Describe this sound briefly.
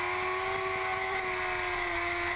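Honda CBR1000RR's inline-four engine, breathing through a full Akrapovic exhaust, running hard at high revs.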